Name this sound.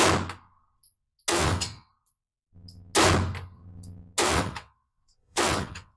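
handgun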